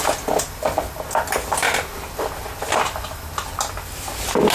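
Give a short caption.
Small tools being handled on a repair bench.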